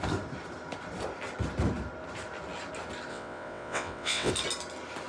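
Irregular knocks and clatters of hands and a homemade tire lever working a bicycle tire off its rim, with a quick cluster of clicks about four seconds in.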